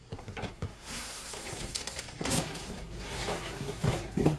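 Cardboard box and foam packaging being handled and shifted: rustling and scraping with a few soft knocks.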